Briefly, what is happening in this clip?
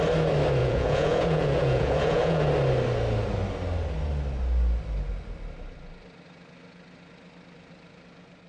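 Mazda CX-5 KF2P's 2.2-litre four-cylinder turbo-diesel, heard through a BLITZ NUR-SPEC VSR stainless exhaust, revved while standing still.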